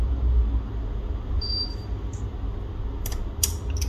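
A few small sharp clicks of tiny metal phone parts being handled: the screwed-down connector cover bracket is lifted off an iPhone's logic board and set down, with a brief faint high ping about halfway through. A steady low hum runs underneath.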